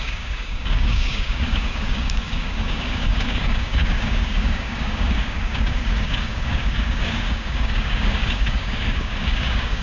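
Wind buffeting the microphone as a sailing yacht drives through the sea, with water hissing and rushing along the hull; a steady low rumble runs under the hiss.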